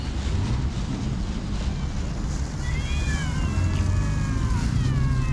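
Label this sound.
cat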